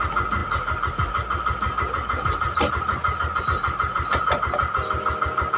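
A motor running steadily, with a constant whine and a rapid low pulsing several times a second, plus occasional clicks.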